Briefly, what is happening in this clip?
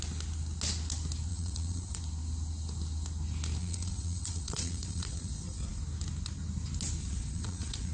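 Wood fire burning in a folding fire stand, crackling with irregular sharp pops.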